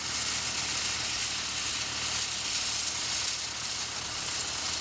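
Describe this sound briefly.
Diesel farm tractor running steadily while pulling a wheel hay rake through windrows.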